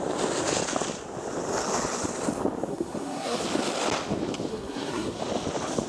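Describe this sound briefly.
Wind buffeting a wearable action camera's microphone, mixed with the continuous hiss and scrape of gliding down packed, groomed snow. Several louder scraping surges mark turns on the snow.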